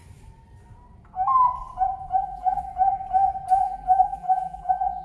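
Male zebra dove (Bangkok perkutut) cooing. It opens with one loud note about a second in, then gives a rhythmic string of about ten short coos at roughly three a second, ending on a longer held coo.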